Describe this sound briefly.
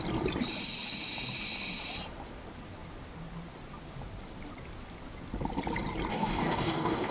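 Scuba diver breathing through a regulator underwater.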